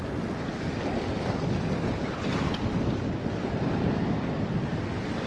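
Wind buffeting the microphone over the steady wash of waves breaking against jetty rocks.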